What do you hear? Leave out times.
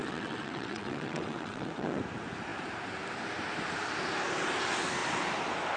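1959 Cadillac convertible driving by, its engine and tyre noise swelling and fading as it passes, under heavy wind noise on the microphone.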